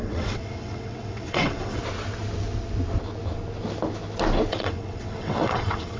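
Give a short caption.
Clear plastic compartment box being handled and opened.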